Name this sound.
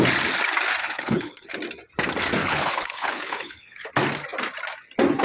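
plastic scrap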